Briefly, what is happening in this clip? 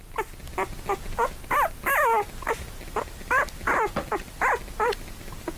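Twelve-day-old Cavapoo puppy crying.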